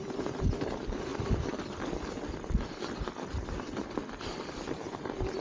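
Electric bike ridden over deep snow: irregular low thumps and knocks as the bike bumps along, with a faint steady whine near the start and again near the end.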